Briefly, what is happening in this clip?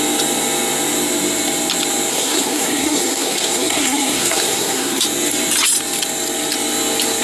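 A steady machine-like hum with several held tones, under scattered light clicks and taps as a metal tin, a clear plastic sheet and a marker are handled on the work table.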